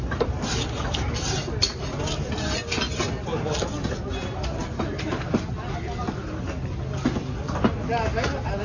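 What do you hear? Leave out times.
A large curved fish knife chopping through a mahi-mahi into steaks on a wooden block.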